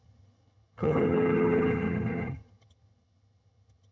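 A person's drawn-out hesitation sound, 'uhhh', held on one steady pitch for about a second and a half starting about a second in.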